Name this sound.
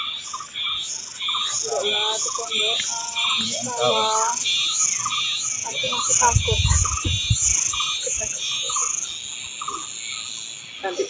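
insect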